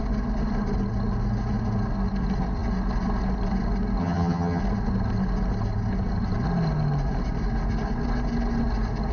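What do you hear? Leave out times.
Junior sprint car engine heard from inside the car, running steadily at low speed as the car rolls slowly around the dirt track. The pitch wavers a little.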